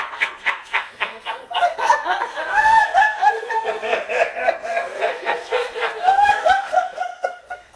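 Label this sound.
laughter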